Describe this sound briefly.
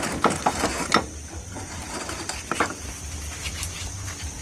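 Steel parts being handled.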